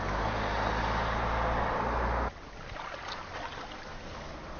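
Small fishing boat's engine running steadily as it motors across the bay, a low hum under a rushing hiss, cut off suddenly about two and a half seconds in. After that there is only quieter outdoor background with a few light ticks.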